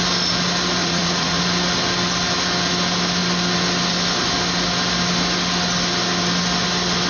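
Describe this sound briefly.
DMG Mori NTX 1000 CNC mill-turn lathe running with flood coolant spraying inside its enclosure: a steady hiss over a hum with a steady low tone.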